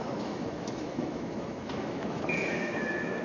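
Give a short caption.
Murmur of spectators in a boxing hall, with a few faint knocks.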